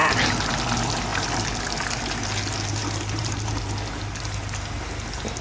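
Instant coconut milk poured in a thin stream from a carton with a small opening onto chicken pieces in a pan, a faint, steady pouring.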